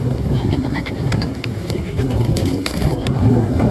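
Goats bleating a few times over a steady low rumble, likely wind on the microphone.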